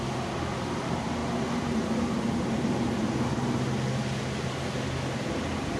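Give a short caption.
Swollen floodwater rushing over a weir, a steady wash of water noise, with a steady low mechanical hum beneath it.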